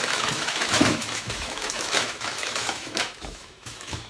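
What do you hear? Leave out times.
Plastic grocery packaging crinkling and rustling as items are handled on a table, with a few light knocks.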